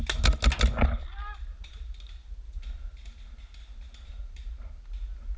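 Paintball marker firing a rapid string of shots in the first second, followed by fainter scattered pops of paintball fire and a few more sharp pops near the end.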